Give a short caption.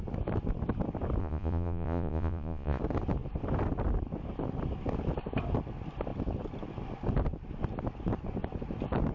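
Wind buffeting the microphone of a bicycle-mounted camera at road-riding speed (about 35 km/h), a dense, gusty low rumble.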